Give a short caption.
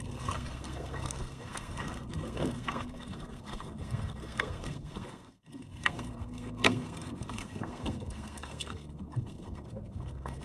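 Scattered knocks and clicks from a fishing net being handled aboard a small outrigger boat, over a low steady hum.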